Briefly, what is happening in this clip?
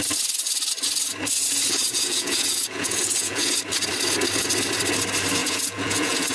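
Irregular clatters, scrapes and knocks.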